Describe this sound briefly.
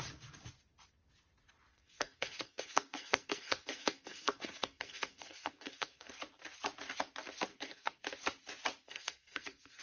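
A deck of oracle cards being shuffled by hand.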